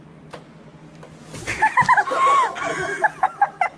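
A dull thump about one and a half seconds in, then loud, high-pitched cackling laughter in short repeated peals.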